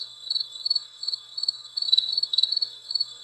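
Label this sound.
animal chirping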